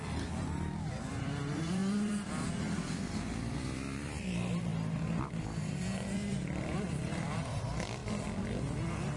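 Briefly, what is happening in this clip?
Motocross dirt bike engines racing around a dirt track, their pitch rising and falling as the riders throttle up and back off.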